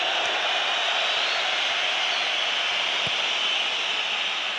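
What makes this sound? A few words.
crowd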